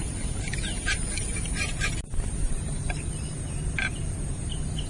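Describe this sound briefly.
Wild birds calling in open grassland.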